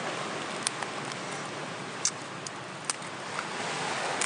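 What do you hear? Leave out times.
Cooked crab shell being cracked and pulled apart by hand: a few sharp snaps and crackles over a steady background hiss.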